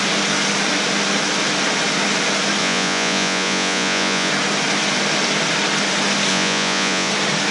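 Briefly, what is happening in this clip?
Water at a hard rolling boil in a wide pan on an electric hob: a steady hiss with a low hum under it.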